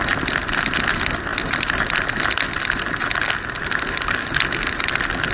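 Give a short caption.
Wind rush and rain on a motorcycle-mounted action camera at road speed: a steady hiss thick with the crackle of raindrops striking the camera.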